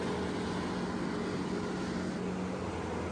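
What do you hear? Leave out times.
Case SV340 skid steer loader's diesel engine running steadily as the machine moves about the pen, a constant low hum with no change in pitch.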